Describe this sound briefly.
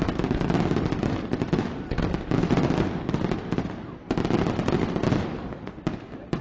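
Aerial fireworks display: a dense, continuous barrage of rapid bangs and crackling reports from pyrotechnic shells, easing briefly a few times before building again.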